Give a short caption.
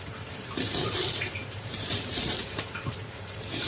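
Knife slicing through an onion.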